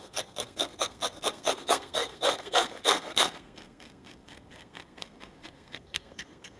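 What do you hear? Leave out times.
Leather being rubbed and scraped by hand and hand tools on a boot, in runs of evenly spaced strokes.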